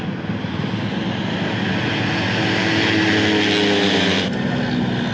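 Motorcycle engines running, one climbing in pitch and growing louder before the sound cuts off abruptly about four seconds in.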